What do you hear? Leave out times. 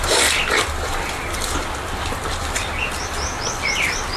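Watermelon eating: juicy bites into fresh watermelon slices.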